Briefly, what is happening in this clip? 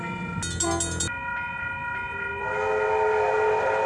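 DFB-class diesel locomotives sounding their air horns in a series of held blasts, with the noise of a train passing close by and its wheels clicking over the rail joints.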